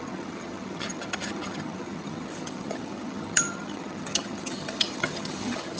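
Handling noise of a Nikon EM film camera body turned in the hands: faint rubbing and a few small clicks, the sharpest about three seconds in with a brief metallic ring, then several lighter clicks.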